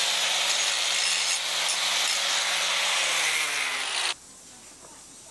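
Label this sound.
welding and chop saw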